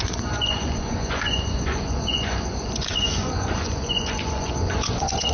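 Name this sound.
cricket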